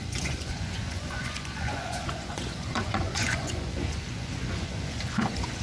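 Small metal cup scooping muddy water out of a narrow hole in wet mud: quiet slops and splashes, with a sharp clink or knock about two and a half seconds in and another near the end.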